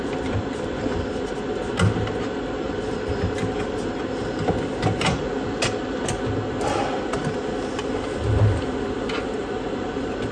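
Sparse clicks and light knocks from hands handling circuit boards and the metal chassis of an opened cassette deck, with the sharpest clicks a little over one and a half seconds in and about five seconds in, over a steady background hum.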